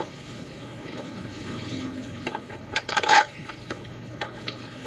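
Small metal parts and bolts clinking against metal, with a short rattling cluster of clinks about three seconds in. A steady low hum runs underneath.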